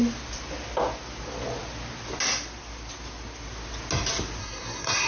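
Kitchenware knocking sharply against a cooking pot four times, a second or so apart, with soft sounds of boiled rice being turned over by a flat utensil in between.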